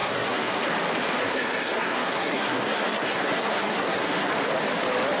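Crowd ambience: a steady rushing noise with faint, indistinct voices of many people.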